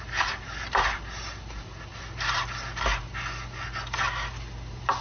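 Chef's knife dicing a tomato on a bamboo cutting board: about six irregular knocks of the blade on the wood, the loudest about a second in and near the end, with softer slicing and scraping between them.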